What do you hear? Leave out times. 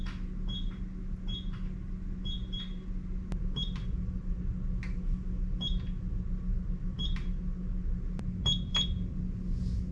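Hotel-room bedside control panel beeping as its buttons are pressed.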